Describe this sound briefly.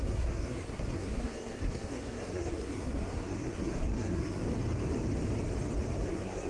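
Distant aircraft engine noise at an air base.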